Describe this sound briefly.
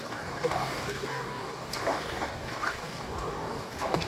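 Water splashing and sloshing in a shallow inflatable pool, churned by a person's hands and legs.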